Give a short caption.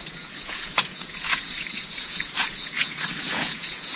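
Steady chorus of forest insects.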